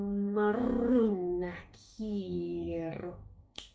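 A woman's voice chanting wordless light language: a long held note, a wavering run that falls in pitch, then a second held note sliding down at its end. A single sharp click comes near the end.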